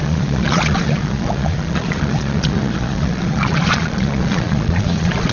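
A steady low hum with a few brief water splashes, about half a second in, around three and a half seconds in and near the end, from a fish being held in a landing net in the water.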